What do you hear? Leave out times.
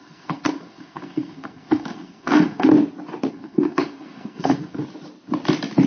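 Handling noise close to the microphone: irregular rustling, scraping and light knocks as plastic toys are moved and a fuzzy sleeve brushes past.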